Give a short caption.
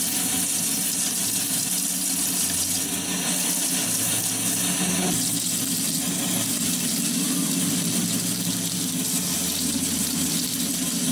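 Metal lathe running and cutting a large round metal part, the steady machine hum changing abruptly several times.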